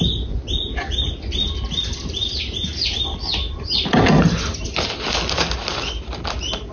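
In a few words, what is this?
bird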